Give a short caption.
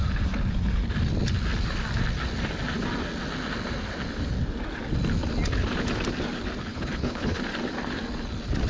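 Wind buffeting the microphone of a mountain bike riding down a flow trail: a rumbling rush that swells and fades with speed, with frequent sharp knocks and rattles from the bike over the trail surface.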